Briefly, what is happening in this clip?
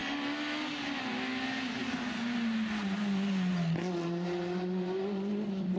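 Honda Civic Type R rally car driven hard on a gravel stage.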